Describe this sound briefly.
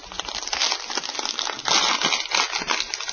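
Trading-card pack wrapper crinkling and crackling in the hands as a pack is opened.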